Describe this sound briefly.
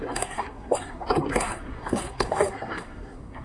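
Choppy water slapping and sloshing against a plastic fishing kayak's hull, with irregular knocks and splashes.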